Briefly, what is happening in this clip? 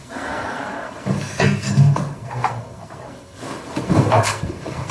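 Clothes being dropped and pushed by hand into the stainless steel drum of an LG front-loading washing machine: a few irregular soft thumps with fabric rustling.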